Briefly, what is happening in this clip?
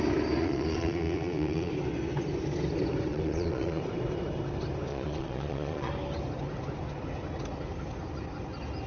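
A motor vehicle's engine running with a steady hum.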